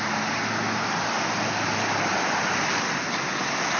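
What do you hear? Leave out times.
Land Rover Defender driving through deep standing water: its engine is heard faintly rising in pitch as it approaches.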